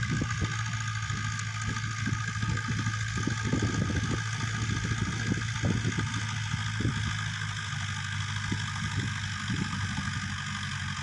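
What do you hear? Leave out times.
Mahindra 575 tractor's diesel engine running steadily under load as it pulls a 7-foot Shaktiman rotavator through the soil. The engine keeps an even drone without straining, taking the load easily.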